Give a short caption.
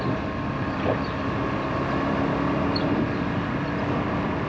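Motorbike engine running steadily while riding along a road.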